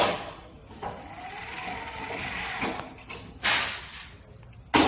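Semi-electric pallet truck's 48-volt brushless drive motor running as the truck is driven and turned, with three sharp knocks: one at the start, one near four seconds in and one near the end.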